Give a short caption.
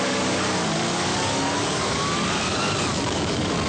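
A C6 Chevrolet Corvette's V8 idles.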